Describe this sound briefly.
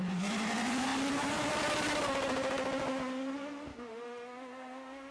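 Peugeot 306 Maxi rally car's four-cylinder engine at high revs, pitch stepping up and down through quick gear changes.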